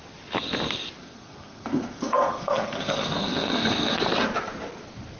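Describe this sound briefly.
A cat pawing and batting at a toy hanging from a cat tower with a sisal-rope post.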